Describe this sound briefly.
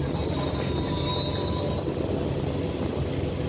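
Ferry's engines running with a steady low rumble, heard from the passenger deck, with a faint thin whine above it.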